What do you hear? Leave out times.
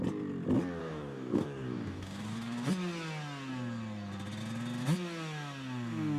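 Kawasaki KX150's ported 144cc two-stroke single, a bored-out 2007 KX125 engine with an HGS expansion pipe and silencer, revved on the stand.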